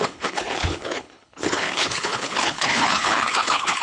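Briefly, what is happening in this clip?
Inflated latex twisting balloons rubbing and squeaking against each other and against the hands as a 260 balloon is bent and twisted into a fish's tail, with a steady rubbing and crinkling and short squeaks.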